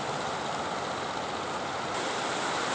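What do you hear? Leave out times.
Steady rush of surf and breaking waves at a rough river mouth, an even noise with no clear rhythm.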